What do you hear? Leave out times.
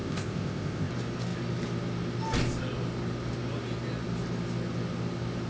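Room air conditioners running: a steady fan-and-compressor hum with a low, even drone.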